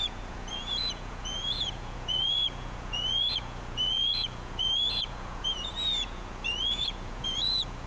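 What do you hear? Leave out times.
Juvenile osprey calling.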